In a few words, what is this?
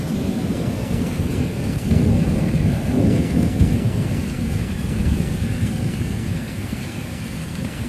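thunder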